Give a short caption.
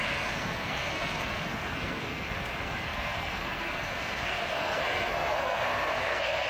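Two jet engines of a Boeing 767-400ER at takeoff thrust, a continuous roar as the airliner rolls down the runway and lifts off, heard from behind the aircraft.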